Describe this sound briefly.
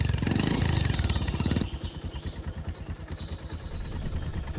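Motorcycle engine running and revving.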